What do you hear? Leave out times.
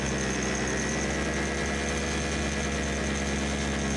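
Paramotor engine and propeller running steadily and loud.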